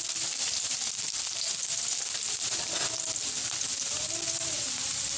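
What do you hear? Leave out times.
Chopped garlic dropped into hot cooking oil in a wok, sizzling at once and frying steadily.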